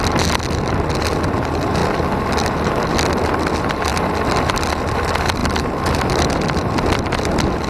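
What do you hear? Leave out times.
Steady wind rush on the microphone and tyre noise from a road bike riding at speed on asphalt, with a constant fine rattle throughout.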